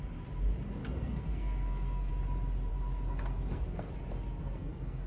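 2018 Coachmen Leprechaun Class C motorhome driving, heard from inside the cab: a steady low rumble of engine and road, with a couple of sharp knocks or rattles from the coach about half a second in and again past the middle.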